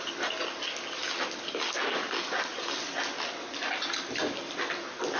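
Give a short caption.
Close, wet eating sounds of people eating rice and curry with their hands: chewing and lip smacks with the squish of fingers mixing the food, heard as many short, irregular clicks.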